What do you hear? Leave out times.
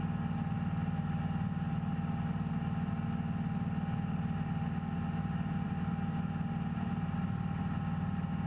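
Cessna 172's piston engine and propeller running at a steady power setting in flight, heard from inside the cabin as a loud, even drone that doesn't change.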